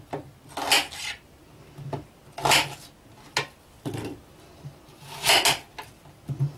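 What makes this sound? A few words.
knife chopping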